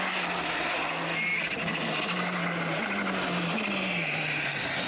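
Škoda Fabia rally car's turbocharged four-cylinder engine running hard along a tarmac stage, its note jumping up in pitch about three and about four seconds in and then sliding down, over steady tyre and road noise.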